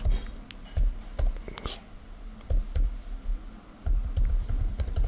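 Typing on a computer keyboard: a run of irregular, fairly faint keystrokes.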